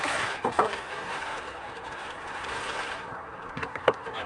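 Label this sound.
engine hoist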